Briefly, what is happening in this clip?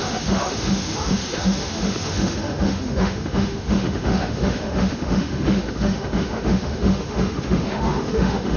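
Steam rack locomotive working, with loud steam hiss over a steady rhythm of exhaust beats.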